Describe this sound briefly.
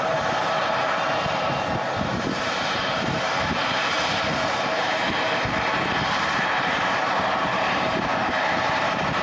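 Embraer 175 airliner's twin GE CF34-8E turbofan engines running at taxi power.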